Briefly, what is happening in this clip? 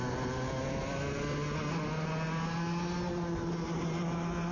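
Racing kart engine at full race pace, heard from on board the kart: the revs climb along the straights and drop away for the corners.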